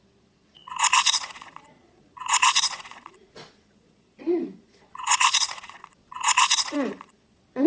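Loud crunchy chewing of a brownie in four bursts of about a second each, with short vocal sounds from the eater between the later bursts and near the end.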